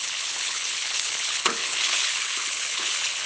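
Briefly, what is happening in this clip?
Dung beetles and lemongrass sizzling as they stir-fry in a wide metal pan: a steady frying hiss with occasional short knocks.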